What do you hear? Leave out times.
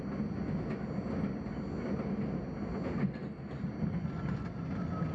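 R42 subway car running along elevated track, its wheels rumbling and clattering over the rail joints.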